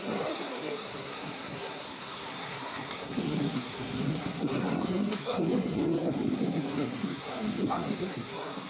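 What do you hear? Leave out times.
Wind noise on the microphone.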